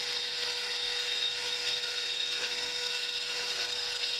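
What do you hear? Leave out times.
CNC spindle running steadily with a steady whine as an end mill machines aluminium plates.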